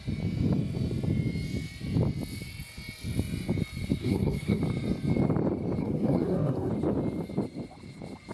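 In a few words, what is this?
RC aircraft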